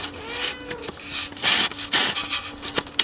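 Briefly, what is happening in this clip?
Leaves and stems of dense garden plants rustling and brushing, a run of irregular scratchy rubbing noises.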